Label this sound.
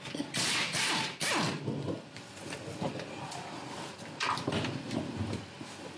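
air ratchet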